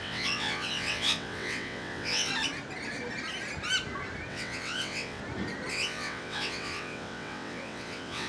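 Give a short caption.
Bird calls.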